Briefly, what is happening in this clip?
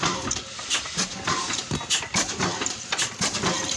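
Old single-cylinder stationary engine with a large flywheel.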